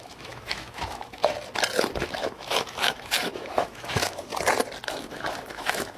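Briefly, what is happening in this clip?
Large black dog eating from glass dishes of kibble, chicken and apple.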